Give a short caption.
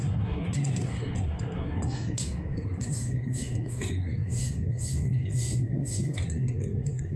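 Small plastic clicks and taps as the parts and joints of an assembled Bandai plastic model figure are handled and posed.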